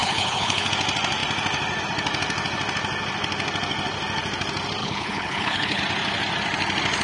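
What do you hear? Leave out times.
Tractor diesel engine running steadily under load while ploughing a flooded paddy field, a fast even chugging that holds at one speed throughout.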